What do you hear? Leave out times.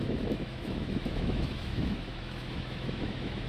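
A vehicle driving slowly over rough bush ground: a steady rumble of engine, tyres and wind on the microphone, with jolts and rattles from the uneven track.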